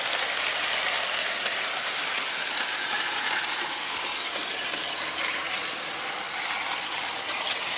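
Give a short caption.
HO-scale model train running along the track, its wheels rolling on the metal rails with a steady metallic rattle and hiss.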